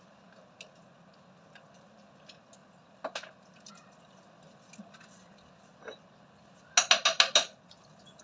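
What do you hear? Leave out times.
Scattered metallic clinks and knocks of hand tools and pump parts as an electric water pump is unbolted and lifted off its base.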